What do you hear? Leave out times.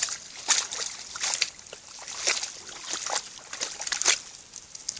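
A group of wild boar with their striped piglets moving about and splashing in a muddy wallow.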